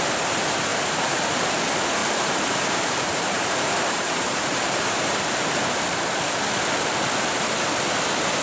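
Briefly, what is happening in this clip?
Fast mountain river rushing over rocks in white-water rapids, a loud steady roar of water. The river runs high with spring snowmelt.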